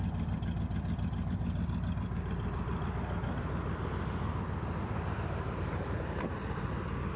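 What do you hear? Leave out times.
1970 Chevrolet Corvette's 350 V8 idling steadily through its side pipes.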